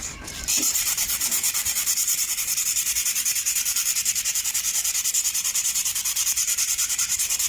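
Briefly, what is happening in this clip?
Sandpaper rubbed back and forth by hand along a rusty steel knife blade, scraping off the rust.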